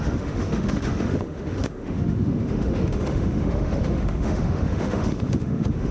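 Wind buffeting a moving action camera's microphone while riding an electric unicycle over a loose, stony dirt trail, with tyre rumble and scattered sharp clicks.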